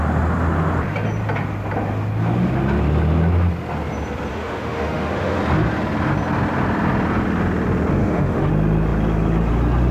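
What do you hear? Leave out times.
An engine running under changing load: a low hum that climbs in pitch in steps and drops back several times, with a few sharp clanks.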